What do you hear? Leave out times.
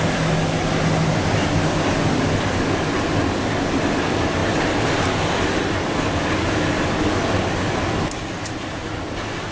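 Walt Disney World Mark VI monorail train passing along its elevated concrete beam: a steady electric hum within a loud, continuous rush, with fountain water adding to the noise.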